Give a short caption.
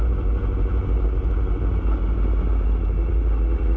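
A motor vehicle's engine running under way.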